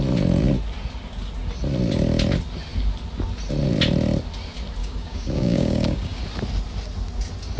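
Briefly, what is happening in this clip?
French bulldog snoring in its sleep.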